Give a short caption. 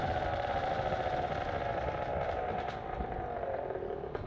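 Superbike engine running on the move.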